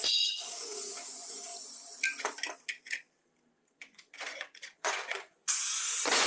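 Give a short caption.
Angle grinder with a thin cutting disc cutting into the edge of a hole in a steel plate in short repeated strokes.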